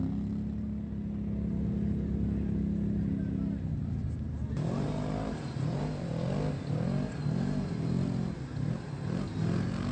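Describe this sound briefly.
ATV engines running at riding speed, the nearest one's pitch rising and falling with the throttle.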